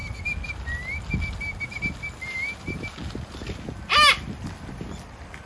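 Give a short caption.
Someone whistling a simple tune in short held notes with upward glides, over a low rumbling noise.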